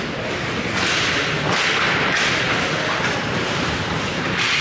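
Ice hockey skate blades scraping the ice close by, several short hissing scrapes, the loudest about two seconds in and near the end.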